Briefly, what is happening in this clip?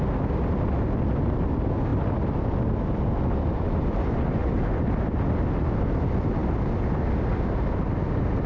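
Steady loud wind rush buffeting a rider-mounted camera's microphone as a downhill skateboarder descends at race speed, with a constant low road rumble underneath.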